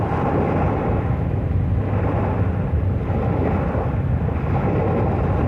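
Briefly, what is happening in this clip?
Wind buffeting the microphone over water rushing past a moving boat.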